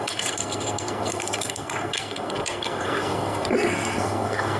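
Irregular small metal clicks and clinks of hand tools working the front axle nut of a pit bike, the nut being tightened with the kit's tube wrench turned by a screwdriver through it.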